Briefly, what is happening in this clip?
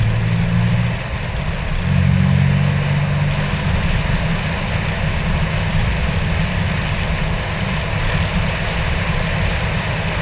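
2003 Nissan Maxima's 3.5-litre V6 under full throttle on a standing-mile run.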